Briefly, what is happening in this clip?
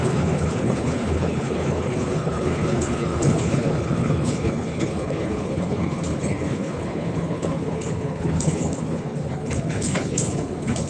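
Inside a MAZ-105 city bus on the move: steady diesel engine and drivetrain hum with road and tyre noise.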